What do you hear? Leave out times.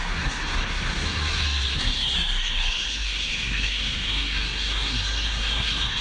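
Go-kart at racing speed heard from onboard.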